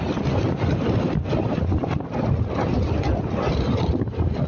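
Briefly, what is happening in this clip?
Wind buffeting the microphone on a moving motorcycle, with the bike's engine and road noise underneath in a steady, gusting rush.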